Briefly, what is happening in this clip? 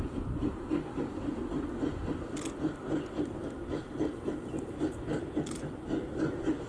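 Steam locomotive NM25 hauling a train of carriages, its exhaust chuffing in a steady, even rhythm.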